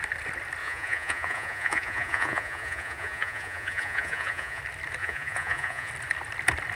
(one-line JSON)
{"title": "Spree, Planterwald - Aquatic recording of the ice smelting during winter on the Spree River", "date": "2017-02-01 15:00:00", "description": "Hyrdophone Jez Riley French under some piece of ice on the Spree river, from Planterwald", "latitude": "52.47", "longitude": "13.49", "altitude": "28", "timezone": "GMT+1"}